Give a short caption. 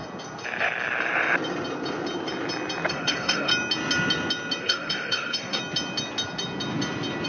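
Double-stack container train's well cars rolling slowly past, steel wheels rumbling on the rails.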